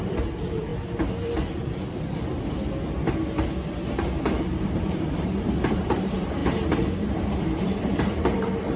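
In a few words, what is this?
electric train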